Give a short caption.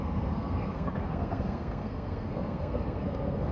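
Articulated street trams running on street track through curves, with the wheels rumbling on the rails and some squeal, amid city traffic noise.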